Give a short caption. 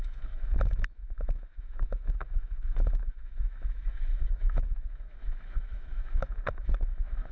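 Mountain bike ridden fast along a gravel dirt trail, heard from a helmet camera: wind buffeting the microphone under a steady crunch of tyres on loose gravel, with frequent sharp knocks and rattles as the bike hits bumps and rocks.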